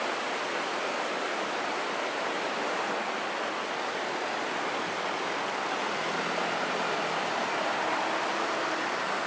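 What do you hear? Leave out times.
Street traffic over a steady rushing background.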